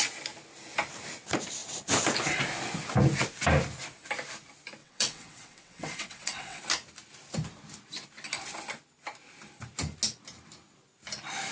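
Open-end wrench tightening the mounting bolts of a lathe headstock: scattered metal clinks and knocks of the spanner on the bolts, the two loudest about two and a half and three and a half seconds in.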